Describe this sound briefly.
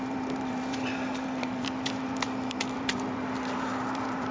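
Clear plastic film crinkling and crackling in short, scattered clicks as it is wrapped and pressed around a patched pipe.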